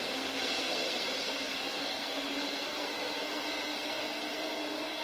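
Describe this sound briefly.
An NS Mat '64 electric multiple unit moving away along the track. Its running noise and a steady low hum slowly fade as it recedes.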